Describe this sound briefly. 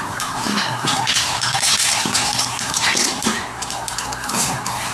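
A pug and a Chihuahua play-wrestling, making a run of short growls, snorts and whines, with paws and bodies scuffling on the dog bed.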